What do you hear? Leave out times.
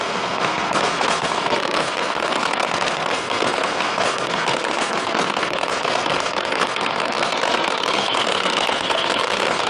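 Fireworks display going off in a rapid, continuous barrage of bangs and crackles.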